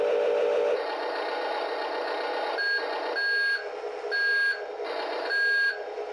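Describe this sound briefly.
Amewi 22500 RC wheel loader's sound module sounding a reversing beeper as the model backs up.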